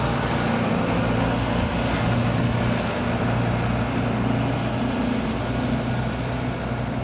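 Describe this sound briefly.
Diesel bus engines running and moving off.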